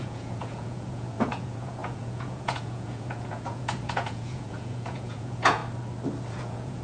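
Irregular light clicks and taps, the loudest about two-thirds of the way in, over a steady low hum.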